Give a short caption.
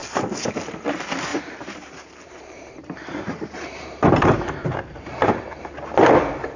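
Plastic shrink-wrap crinkling and tearing as it is stripped off a hard plastic tool case.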